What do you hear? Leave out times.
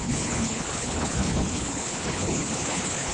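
Heavy nor'wester rain pouring steadily onto corrugated tin roofs.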